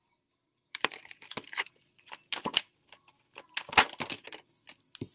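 Tarot cards being handled and laid on a wooden table: quick, crisp card taps and flicks, starting about half a second in.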